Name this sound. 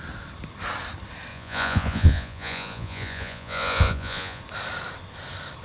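breathing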